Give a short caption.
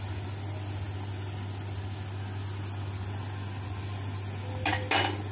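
Chicken and masala sizzling faintly in a wok, a steady soft hiss over a low hum.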